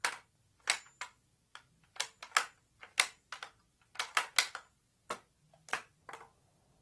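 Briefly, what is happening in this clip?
Remington 700 bolt-action rifle's bolt being touched and handled.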